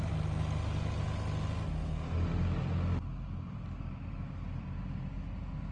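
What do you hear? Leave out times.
Diesel tractor engines running hard under load as a John Deere tractor tows a Sonalika DI 750 tractor and its loaded trolley, stuck in the soft field, on a chain.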